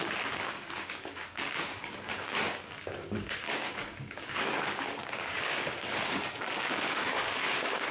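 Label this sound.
paper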